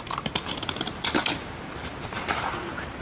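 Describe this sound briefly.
Scissors cutting thin cardboard from a flattened toilet-paper roll: a faint, irregular run of short snips and paper rustles.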